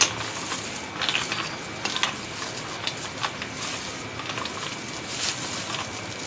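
Spoon stirring ice cubes and Sprite in a glass, with irregular light clinks and taps as the spoon and ice knock against the glass.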